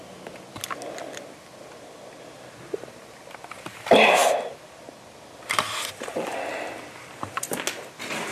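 Breathing through a respirator mask: several loud, hissing breaths, the loudest about four seconds in and more near the end, with a few faint clicks and knocks between them.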